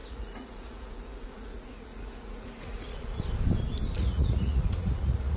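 Honeybees buzzing in a steady hum around an open hive. About halfway through, a louder low buffeting rumble on the microphone comes in over the buzzing.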